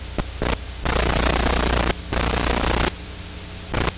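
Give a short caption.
A steady low hum, broken by sharp clicks and several abrupt bursts of static-like hiss.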